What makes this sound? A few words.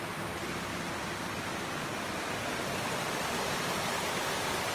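stream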